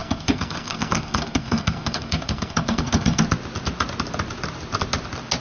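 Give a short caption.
Fast typing on a Satechi X1 Slim Bluetooth keyboard's low-profile keys.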